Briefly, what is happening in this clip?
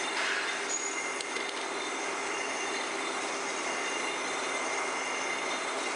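Automatic glue labeling machine for bottles running: a steady mechanical clatter from the conveyor and labeling drum, with a faint steady whine.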